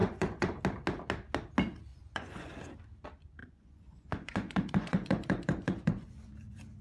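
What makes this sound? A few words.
carving chisel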